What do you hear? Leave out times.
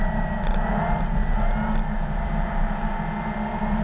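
Audi car driving over a snow-packed ice track: steady engine and tyre-on-snow noise with a heavy low rumble.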